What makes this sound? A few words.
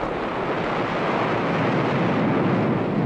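ocean waves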